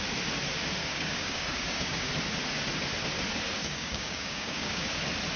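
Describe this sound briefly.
Waterfall's steady rushing noise of falling water.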